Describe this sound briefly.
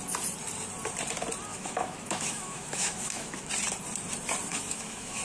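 A hand mixing chopped leaves and onion with dry gram flour and spices in a steel bowl, no water added yet: irregular rustling and crunching with scattered sharp clicks.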